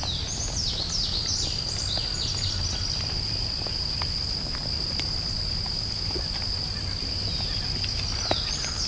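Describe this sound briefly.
A steady, unbroken high-pitched insect chorus, with a songbird singing three short bouts of quick sweeping notes, and a low steady rumble underneath.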